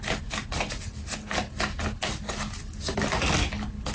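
Tarot cards being handled and shuffled: a run of soft, irregular card clicks, with a louder rustle about three and a half seconds in.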